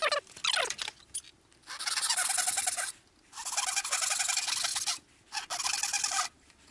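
Dozuki, a Japanese pull saw, cutting dovetails in wood: four bursts of fast sawing strokes, each about a second long, with short pauses between.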